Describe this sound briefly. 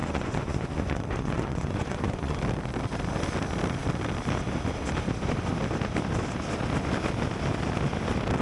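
Steady wind rush on the microphone of a Suzuki DR650 motorcycle under way, with its single-cylinder engine running underneath.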